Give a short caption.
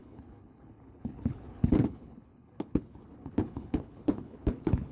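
Aerial fireworks bursting in quick succession.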